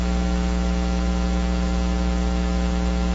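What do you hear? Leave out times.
Steady electrical mains hum with a faint hiss behind it.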